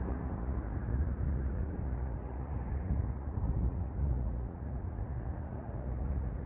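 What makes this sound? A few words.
ambient noise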